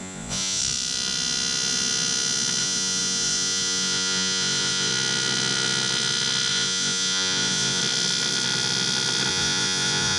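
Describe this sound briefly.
AC TIG welding arc from an Eastwood TIG 200 on aluminium: a loud, steady electric buzz with a high hiss.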